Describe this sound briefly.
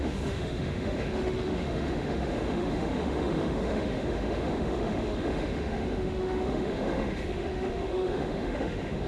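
Freight cars of a CN manifest train rolling past at track speed: a steady, loud rumble of steel wheels on the rails.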